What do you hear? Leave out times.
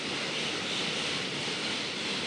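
A train running through the station close by: a loud, steady rumble of wheels on the rails.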